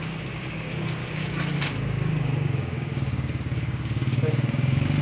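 A motorcycle engine running close by, a steady throbbing hum that grows louder toward the end and then stops suddenly. Under it, the plastic wrapper of a bread bun crinkles as it is torn open, with one clearer rustle about two seconds in.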